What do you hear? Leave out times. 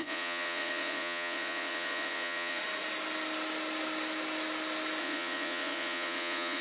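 Bee vacuum running steadily: a motor whine over a loud rush of air.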